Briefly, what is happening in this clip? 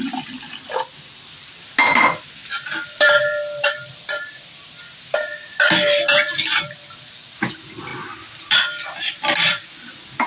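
A steel ladle stirs thin tamarind water in a steel pot, clinking against the pot several times with short ringing tones, and the liquid sloshes.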